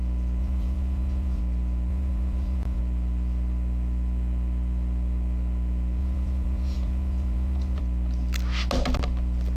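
Steady low electrical hum, with a short cluster of sharp clicks and one louder knock near the end.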